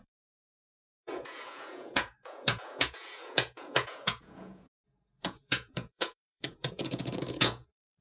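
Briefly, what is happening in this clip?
Small neodymium magnetic balls clicking and snapping together as they are pressed into rows: sharp single snaps and runs of rapid clicking, broken by short silences.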